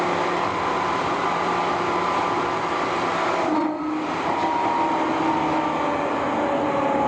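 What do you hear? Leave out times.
Seibu New 101 series electric train's traction motors whining loudly over the running noise, the whine falling steadily in pitch as the train slows.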